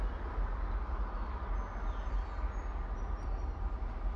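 Train running with a steady, loud low rumble. A few faint, short high chirps come through in the middle.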